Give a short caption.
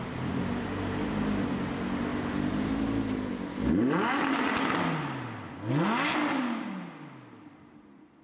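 Audi R8's 5.2-litre V10 engine revving in an underground car park. It opens with a long climb in engine pitch under acceleration.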